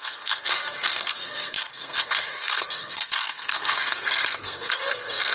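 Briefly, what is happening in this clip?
Cassida C800 coin counter-sorter running a batch of coins through.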